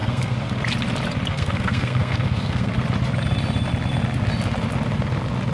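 A motor running steadily with a low, even hum, over a few faint clicks and rustles from a cast net being picked over by hand.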